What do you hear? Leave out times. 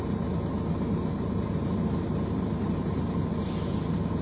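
Steady, even engine-like rumble with a constant hum and no change in speed.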